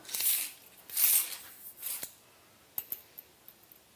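Metal tape measure being handled and its blade pulled out: three short hissing scrapes about a second apart, then two sharp clicks about three seconds in.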